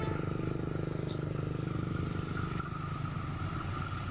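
Diesel-electric locomotive approaching at the head of a passenger train, its engine a steady low pulsing drone, with a steady high whine above it. The tail of a horn blast fades out just after the start.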